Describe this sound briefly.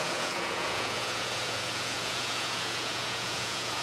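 Hydraulic lid-lift of a stainless steel high shear mixer granulator running as the lid opens.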